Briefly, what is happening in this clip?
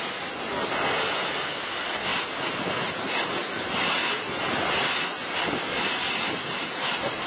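Factory-floor machinery noise: a steady hiss with an irregular light clatter running throughout.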